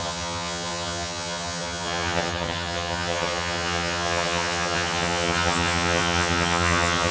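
Water flowing in a stream: a steady rushing noise that grows slightly louder.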